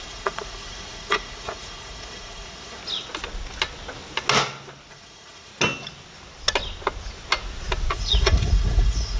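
Scattered metallic clicks and taps of a wrench working the eccentrics on an Allis-Chalmers CA's power-shift rear wheel, being loosened to move the wheel, with one sharp clack about four and a half seconds in. A low rumble rises near the end.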